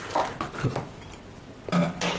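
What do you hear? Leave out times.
A foil trading-card booster pack crinkling and crackling as it is handled and its top is cut off with scissors. The rustling is irregular.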